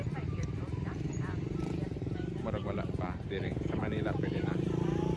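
Small motorcycle engine running close by, getting louder near the end, with the chatter of a crowd of voices over it.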